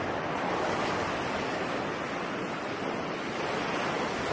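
Ocean surf: a steady rush of waves washing ashore, starting suddenly as a sound bed.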